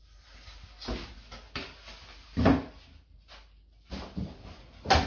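Polystyrene foam packing pieces being pulled off a boxed appliance and set down on a cardboard box: a series of separate knocks, rubs and rustles, the loudest near the end.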